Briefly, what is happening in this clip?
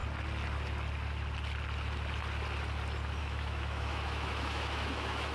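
Four-wheel-drive vehicle's engine running as it drives along a bush track: a steady low drone with rumbling road and wind noise over it.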